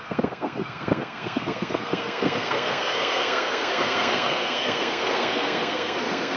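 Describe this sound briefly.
A Tobu 8000 series electric train passing close by: its wheels clatter over the rail joints.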